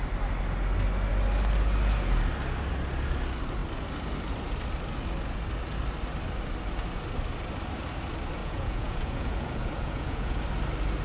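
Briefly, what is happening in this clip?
Busy city road traffic: cars, taxis and double-decker buses passing close by with a steady low engine rumble.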